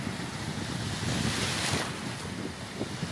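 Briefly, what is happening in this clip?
Small sea waves breaking and washing over the sand in the shallows.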